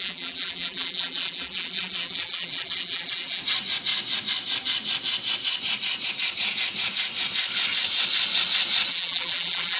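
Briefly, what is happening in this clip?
Model railway goods wagons rolling along the track, their wheels clicking over the rail joints in a steady rhythm over a high rolling hiss.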